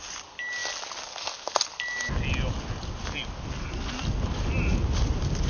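Wind buffeting the microphone, a loud low rumble that sets in abruptly about two seconds in and grows stronger. Before it, two short, steady high beeps.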